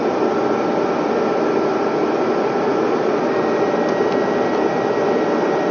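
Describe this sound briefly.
Steady cabin noise of an airliner on final approach: jet engines and rushing air with a thin steady whine.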